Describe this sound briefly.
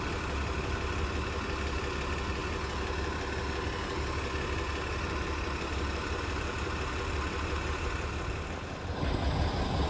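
Diesel transit buses idling at a stop with a steady low rumble.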